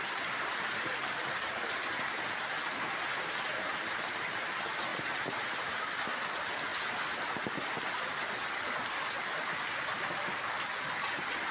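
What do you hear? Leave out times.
Heavy hail pelting the road, parked vehicles and stall roofs: a steady, dense, unbroken hiss of countless small impacts.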